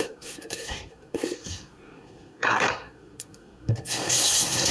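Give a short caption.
Kitchen handling sounds: scattered clatter, knocks and scraping as sliced banana is tipped from a bowl into a plastic blender cup.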